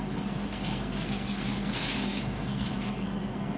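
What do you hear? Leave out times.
Cardboard box and packaging of a multi-screwdriver set being handled as it is opened and the tool slid out.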